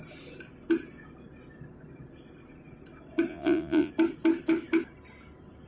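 Hammer tapping a steel centre punch, metal on metal, to punch-mark the line of a keyway on a workpiece. There is one tap about half a second in, then a quick run of seven taps, about four a second, each with a short ring.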